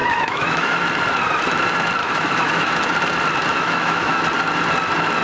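Electric food processor motor running with a steady whine as it chops raw chicken breast and thigh meat into mince. The pitch rises slightly about half a second in, then near the end the motor cuts out for an instant and resumes at a lower pitch.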